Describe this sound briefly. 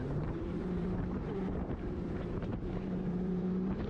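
Jet ski engine running at speed.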